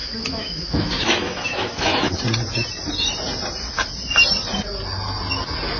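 Scattered clinks, knocks and scrapes of metal hand tools, a spanner and a scraper, working on the bolted metal lid of a drum, over a steady high-pitched tone.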